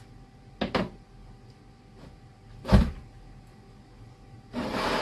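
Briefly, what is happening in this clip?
Hand-tool handling on a workbench: a few sharp clicks from a red-handled wire cutter working on hookup wire.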